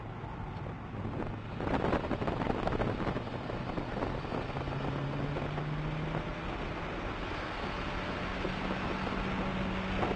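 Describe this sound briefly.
Toyota MR2 Turbo's turbocharged four-cylinder engine heard from inside the cabin while lapping a race track, with steady road and wind noise.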